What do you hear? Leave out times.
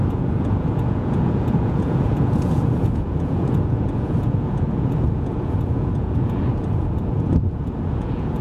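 Steady road noise of a car driving on dry pavement, tyre and engine hum heard from inside the cabin.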